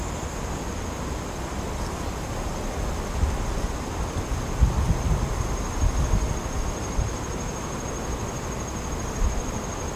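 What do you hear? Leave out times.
Honeybees buzzing around an open hive during an inspection.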